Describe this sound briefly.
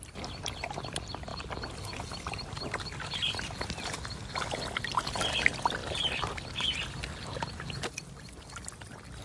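Large fish thrashing in a shallow pool of muddy water, with irregular faint splashes, sloshing and trickling.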